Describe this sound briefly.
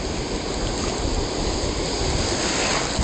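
Ocean surf washing around a camera held at the water's surface, with wind buffeting the microphone.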